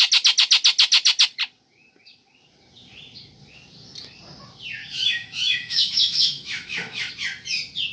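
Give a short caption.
Caged common myna calling.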